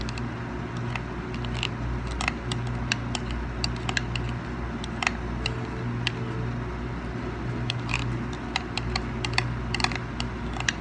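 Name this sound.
clicks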